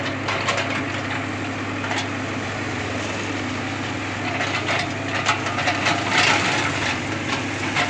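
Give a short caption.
Excavator diesel engine running steadily while the bucket digs wet soil, with irregular crunches and knocks of earth and clods.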